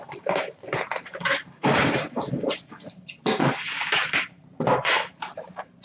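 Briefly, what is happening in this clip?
Hands handling trading cards and metal card tins on a glass counter: a rapid run of irregular taps and clicks.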